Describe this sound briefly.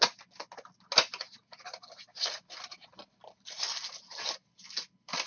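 Crackling plastic shrink-wrap being torn off a 2021 Bowman's Best trading card box.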